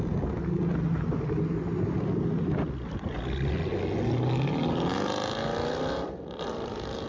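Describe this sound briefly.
2010 Dodge Challenger SRT8's 6.1-litre Hemi V8, straight-piped with the X-pipe deleted into quad tips, pulling away and accelerating hard.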